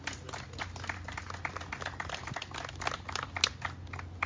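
A small group of people applauding: scattered, uneven hand claps that thin out and stop near the end.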